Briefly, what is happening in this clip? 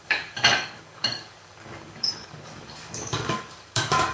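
Glass and metal kitchenware clinking and knocking on a worktop as things are set down and picked up. It is a string of sharp clinks, some ringing briefly.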